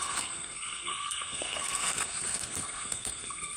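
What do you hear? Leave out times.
A knife digging and scraping in soil and dry litter to lift out termite mushrooms, with a few sharp clicks, over a steady high-pitched background.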